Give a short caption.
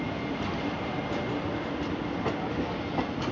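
Indian Railways express passenger coaches running past at speed: a steady rumble of wheels on rail with sharp clicks at the rail joints.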